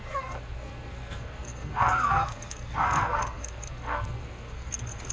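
Mame shiba puppy giving three short, high cries about a second apart, starting about one and a half seconds in; the last cry is the shortest.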